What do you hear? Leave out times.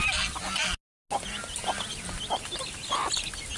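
Chickens clucking, with wind rumbling on the microphone. After a brief break, many short, high peeps and clucks from a group of chicks and fowl.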